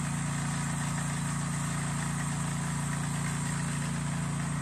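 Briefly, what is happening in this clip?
Small engine powering the hydraulic grabber crane of a forestry timber trailer, running steadily.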